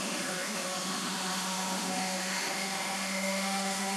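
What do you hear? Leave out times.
Plaster spraying machine and its spray gun at work.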